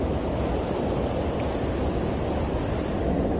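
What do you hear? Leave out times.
Steady rushing of water pouring over a low concrete dam spillway into a creek.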